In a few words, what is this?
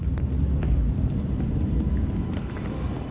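rumble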